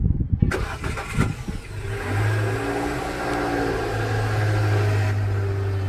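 A car engine starting about two seconds in, its pitch dipping briefly and then settling into a steady idle.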